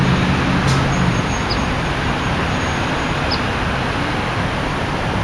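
Steady outdoor background noise with a low hum that fades out after about a second and a half, and three short, high bird chirps spaced about two seconds apart.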